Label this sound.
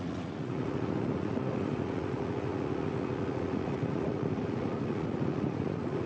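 boat engine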